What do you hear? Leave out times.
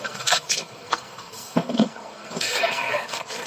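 Several sharp metal clanks from a metal spoon and a metal lid on a large wok.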